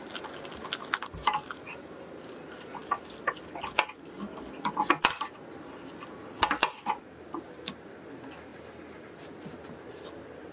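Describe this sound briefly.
Silicone spatula stirring and scraping a thick choux dough (flour beaten into boiled butter and water) in an enamel pot.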